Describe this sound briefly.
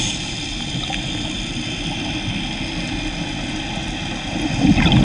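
Scuba diver breathing through a regulator underwater.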